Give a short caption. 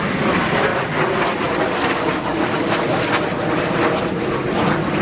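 Jet aircraft engines running loud and steady.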